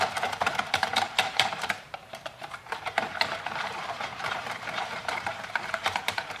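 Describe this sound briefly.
Wire whisk beating cornstarch into a thick pumpkin purée and egg batter in a bowl: a fast run of light clicks and scrapes against the bowl, with a few brief pauses.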